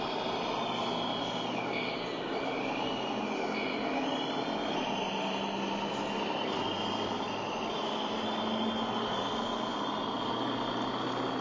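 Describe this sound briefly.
Radio-controlled model trucks driving on a track: a high-pitched electric motor and gearbox whine that dips and rises with their speed, over a steady hall hubbub.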